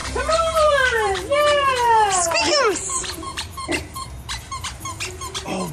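A dog whining: four high whines in the first three seconds, the middle two drawn out and falling in pitch, followed by faint clicks.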